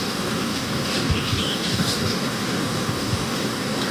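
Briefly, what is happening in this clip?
Hushed open-air background of a golf tee with the spectators silent before a shot.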